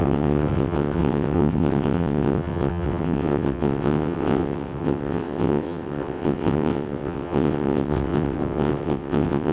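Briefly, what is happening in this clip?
Aerial fireworks shells bursting in quick succession, with many sharp bangs and crackles over a continuous rumble.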